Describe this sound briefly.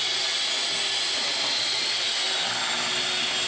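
Vitek electric hand mixer running steadily with a high whine, its beaters mixing flour into cake batter.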